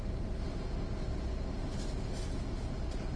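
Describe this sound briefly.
Caterpillar C13 ACERT diesel engine of a NABI 416.15 transit bus, heard from inside at the rear over the engine, running steadily.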